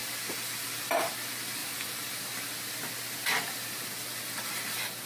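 Ground beef, peppers, onions and kidney beans frying in a nonstick skillet with a low, steady sizzle. Two sharp knocks, of the spatula striking the pan, come about a second in and again about three and a half seconds in.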